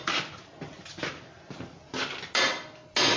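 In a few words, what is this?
hammer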